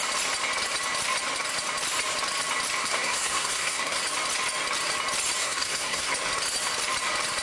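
Shuttle loom with Cowburn and Peck's drop box motion running, giving a steady, dense metallic clatter of its levers, gears and shuttle boxes.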